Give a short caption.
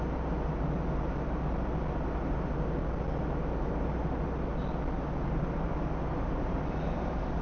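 Car ferry's machinery droning steadily inside the steel vehicle deck: a loud, even low hum with several steady low tones.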